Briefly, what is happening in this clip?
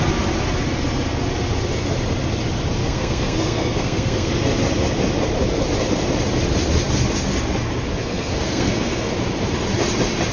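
Norfolk Southern freight train passing close by, led by GE Dash 9-40CW diesel locomotives.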